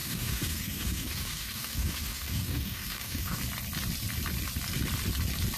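Splash pad fountain jets spraying water that falls and splashes onto the wet pavement, a steady crackling hiss.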